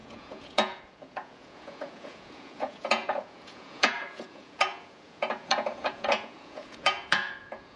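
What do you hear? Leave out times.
A steel spanner clinking and clicking against the bolts of a Fordson Super Major tractor as they are worked loose: a string of irregular, sharp metallic clinks.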